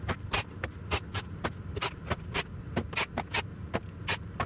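A hand ratchet being worked on fasteners of a small-block Chevy engine: a quick, slightly uneven run of sharp clicks, about four a second.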